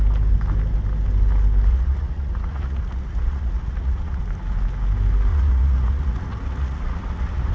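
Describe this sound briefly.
Steady low rumble of a car moving slowly, heard from inside the cabin, with a fine crackling noise over it.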